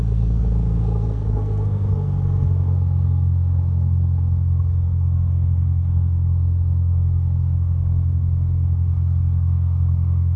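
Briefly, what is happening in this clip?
Cessna 182's six-cylinder piston engine and propeller heard from inside the cabin on the ground after landing: a loud, steady low drone.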